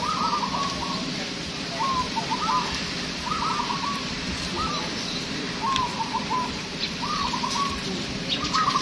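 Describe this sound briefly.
Many caged zebra doves (perkutut) singing at once, their short rolling cooing phrases overlapping almost without a break.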